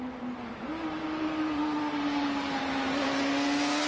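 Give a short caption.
Electric tram's traction motors humming steadily.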